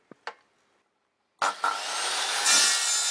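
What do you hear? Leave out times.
A fading whine with a few scattered clicks dies away to near silence.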